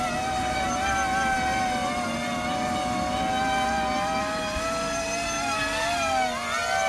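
Electric motors and propellers of a radio-controlled Starship SN8 model in flight, a steady whine of several close pitches. About five and a half seconds in, the pitch falls and climbs back.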